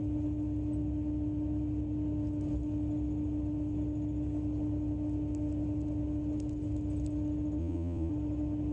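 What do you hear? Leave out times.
Hino S'elega coach's diesel engine idling while parked: a steady low rumble with a constant humming tone over it, unchanging throughout.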